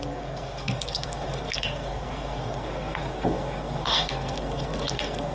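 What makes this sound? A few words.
kitchen utensils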